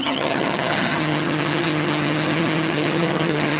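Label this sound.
tractor engine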